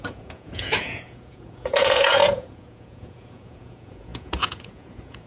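Hard plastic enclosure parts of a portable hard drive clattering as they are handled and set down on a table. There are light clicks, a short rattle about one and a half seconds in, and a few more clicks near the end.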